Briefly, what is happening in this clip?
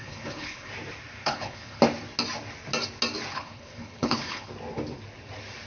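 Metal spatula stirring and scraping chicken and spice paste around a wok, with irregular clanks and scrapes against the pan over a low, steady sizzle.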